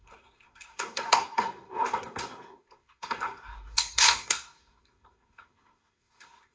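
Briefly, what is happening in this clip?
Metal hooks, clips and hanging cables clicking and rattling against a wire grid wall as rope-and-pulley panel hangers are attached by hand. A series of irregular clicks and rattles.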